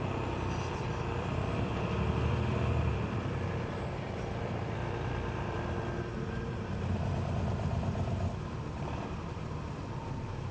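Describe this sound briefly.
Inside the cabin of a 2001 MCI D4000 coach, its Detroit Diesel Series 60 engine pulls hard with a high whine rising with engine speed.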